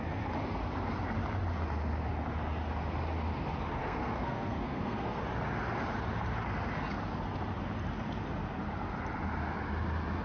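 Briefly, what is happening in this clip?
Street traffic: cars driving past on a busy city road, with tyre and engine noise swelling as each vehicle goes by over a steady low rumble.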